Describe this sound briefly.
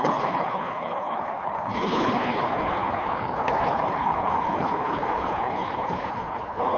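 Racquetball court noise between rallies.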